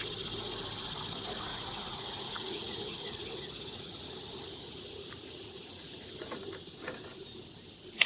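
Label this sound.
insects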